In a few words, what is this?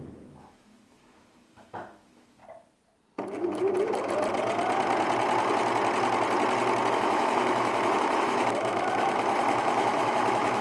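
overlock machine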